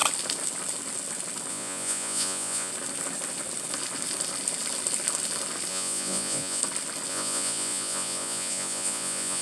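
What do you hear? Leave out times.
Fish and thinly sliced potatoes sizzling steadily on a hot griddle, with scattered small crackles.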